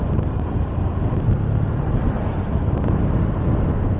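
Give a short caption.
Street traffic noise with wind buffeting the microphone: a continuous heavy rumble with no pauses.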